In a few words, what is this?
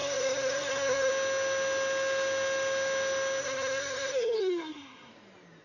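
vacuum cleaner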